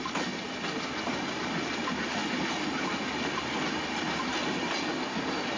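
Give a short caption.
Passenger train in motion heard from on board its LHB coach: steady rumble and rattle of the wheels on the rails, with clickety-clack over the rail joints.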